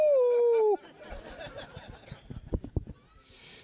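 A man's drawn-out "Woo!" yell through a microphone, about a second long and falling in pitch, followed by quieter audience laughter and murmur.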